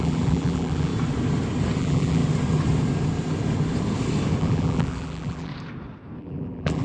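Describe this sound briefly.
A car driving, heard from inside the cabin.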